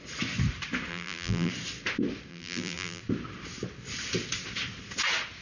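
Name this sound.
rustling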